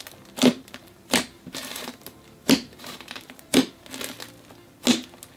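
Hands pressing and squeezing an air-filled, crunchy slime, giving sharp pops and crackles about once a second as the trapped air is squeezed out.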